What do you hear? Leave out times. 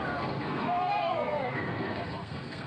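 GCI wooden roller coaster ride heard from a rider's camera on the train: a steady rush of wind and train noise.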